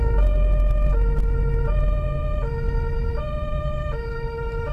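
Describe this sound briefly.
Two-tone emergency siren (German Martinshorn) sounding without a break, stepping back and forth between a high and a low tone in a steady cycle. It is heard from inside the vehicle, over a steady engine and road rumble.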